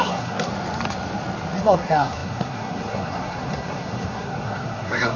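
Men's voices shouting and calling out on an outdoor sports field, with short calls about one and a half seconds in and a louder shout near the end, over a steady low rumble.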